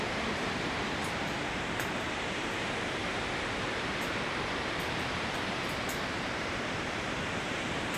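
Glacial meltwater torrent rushing through its rocky gorge below, a steady, unbroken rush of water, with a few faint ticks over it.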